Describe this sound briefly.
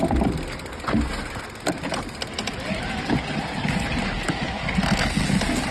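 Mountain bike ridden over a rocky dirt trail: tyres crunching on gravel and rock, with irregular knocks and clicks from the bike as it goes over bumps.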